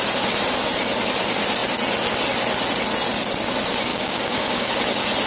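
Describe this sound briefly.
Tattoo-removal laser firing into the skin, a fast, even run of sharp snaps, over the steady hiss of air blowing from a hose aimed at the treated spot.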